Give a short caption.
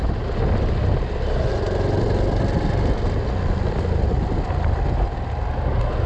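Honda Bros trail motorcycle's single-cylinder four-stroke engine running while the bike rides, its pitch rising and falling repeatedly as the throttle is worked. Under it is a steady rushing noise from the knobby rear tyre rolling over dirt.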